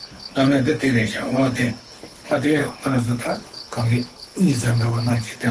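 A man talking in short phrases with pauses, over a cricket's steady, high-pitched pulsing chirp.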